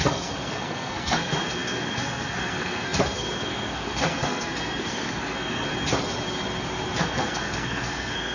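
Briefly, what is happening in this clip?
PE liner inserting, cutting and sewing machine for PP woven sacks running in production, a steady mechanical din with a constant high whine.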